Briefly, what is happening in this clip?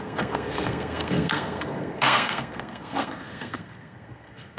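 Plastic retaining clips of a laptop's recycled-plastic bottom cover snapping loose as a guitar pick pries along the seam.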